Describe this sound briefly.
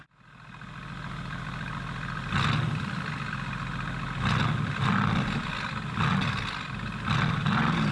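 Mercedes-AMG GT's 4.0-litre twin-turbo V8 through a Stanic Performance exhaust, revved in the stationary car.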